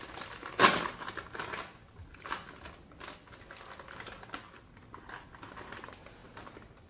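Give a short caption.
Foil-lined plastic snack bag of Cheetos Bolitas crinkling in bursts as it is handled and pulled open. One sharp rip.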